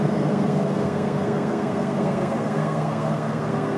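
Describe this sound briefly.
Iveco Crossway LE bus with a Cursor 9 six-cylinder diesel and Voith automatic gearbox, heard from inside the bus.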